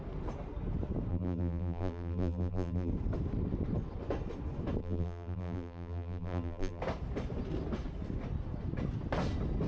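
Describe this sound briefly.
A moving passenger train's coach wheels clattering over rail joints, with a continuous rumble and wind rush, heard from beside the coach.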